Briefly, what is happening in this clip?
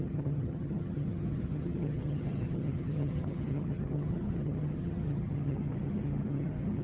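Steady wind rushing over the microphone from a moving vehicle, mixed with road and engine noise.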